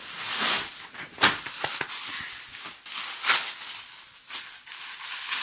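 Plastic wrapping and bubble wrap crinkling and rustling as packed items are handled and unwrapped, in irregular spells with a few sharper crackles.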